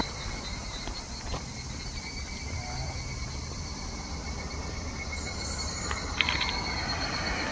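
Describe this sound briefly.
Cicadas calling in a steady, pulsing high-pitched chorus from the roadside trees.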